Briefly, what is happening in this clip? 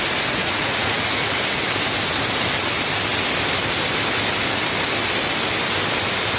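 Belt-driven groundnut (peanut) processing machine running: a loud, steady rushing noise from its electric motor, V-belts and the nuts passing through.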